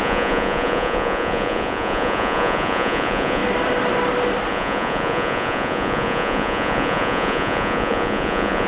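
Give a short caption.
Airbus A350-941 jet airliner's Rolls-Royce Trent XWB turbofan engines running loudly.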